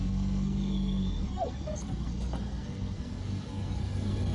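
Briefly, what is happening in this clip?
Steady low rumble of a slowly moving car.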